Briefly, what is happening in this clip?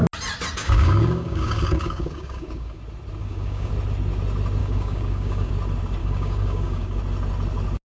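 Ford Mustang Boss 302's 5.0-litre V8 just after a cold start on the silver key: it dips for a moment.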